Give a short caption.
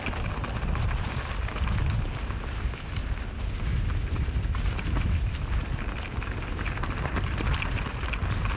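Wind buffeting a helmet camera's microphone with a heavy, gusty rumble as a steel hardtail mountain bike rides fast down a trail covered in dry leaves. Tyres hiss and crunch through the leaves, with a few sharp knocks from the bike over roots and rocks.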